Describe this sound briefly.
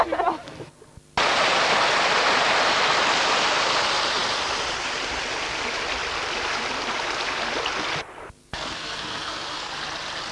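Steady rushing of water in a rocky stream.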